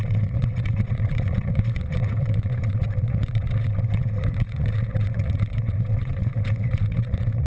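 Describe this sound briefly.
A vehicle engine running steadily at an even pace: a constant low drone with no change in speed.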